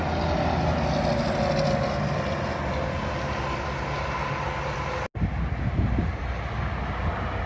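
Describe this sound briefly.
Tractor-trailer trucks passing on a highway: a steady roar of tyres and diesel engines, with a falling pitch as one goes by. The sound comes in several short stretches that cut abruptly into one another.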